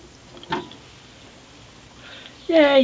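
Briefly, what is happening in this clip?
A hand file rasping on enamelled steel, cutting a groove into the bandsaw's frame housing.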